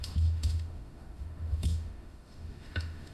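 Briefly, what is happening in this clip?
Metal kitchen tongs clicking and clacking at irregular intervals, with dull thumps, as pork spare ribs are turned over in a glass baking dish.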